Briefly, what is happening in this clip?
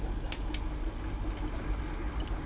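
A few scattered light metallic clicks and taps as steel cylinder studs are handled and fitted into an aluminium Honda C70 crankcase, over a low steady background rumble.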